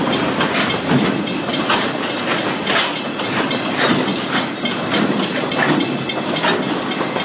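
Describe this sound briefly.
Loaded container flat wagons of a freight train rolling steadily past, with a continuous rumble and hiss of steel wheels on the rails and dense, irregular clacking of the wheels over the track.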